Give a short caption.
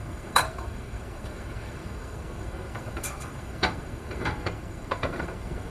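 Glass clicks and clinks from a separatory funnel and its stopper being handled.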